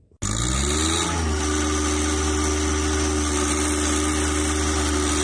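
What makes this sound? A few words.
tractor engine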